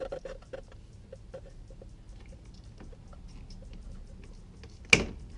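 Tin snips cutting through the plastic front bumper trim of a Toyota Tacoma. A quick run of small crunching clicks comes first, then scattered light ticks, then one loud sharp snap about five seconds in.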